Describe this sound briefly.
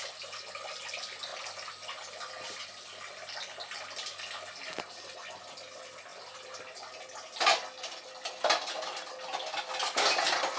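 Metal cookware and utensils clattering against an aluminium cooking pot, over a steady hiss.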